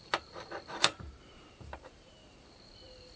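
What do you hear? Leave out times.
Metal clinks and knocks of crescent wrenches being fitted onto a hydraulic valve-body spool and a flathead screwdriver, braced against a workbench.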